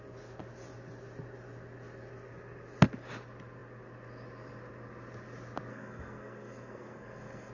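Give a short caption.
A steady low hum with a few sharp clicks.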